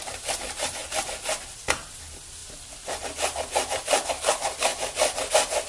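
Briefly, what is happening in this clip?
Raw green mango being grated on a stainless-steel grater, a rhythmic rasping scrape of strokes.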